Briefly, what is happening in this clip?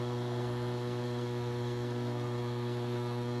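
Microlight trike's engine and pusher propeller running steadily at a low idle.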